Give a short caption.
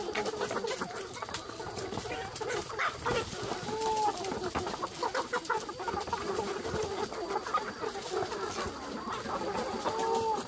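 A large flock of chickens clucking as they crowd in to be fed, with scattered sharp ticks.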